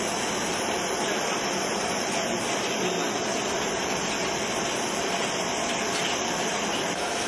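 Corn popping steadily inside a covered stainless-steel popcorn kettle with caramel sugar, a dense crackle over the steady rush of the machine's burner and stirrer. Popping at this full pace is the sign that the batch is nearly done.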